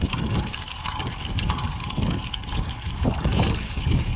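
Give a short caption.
Road bicycle ridden over rough, patched asphalt, heard from a camera on the rider: wind on the microphone and tyre rumble, with frequent knocks as the bike hits bumps.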